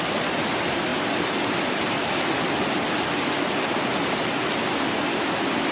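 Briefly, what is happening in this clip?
Rocky mountain stream rushing over stones, a steady hiss of running water.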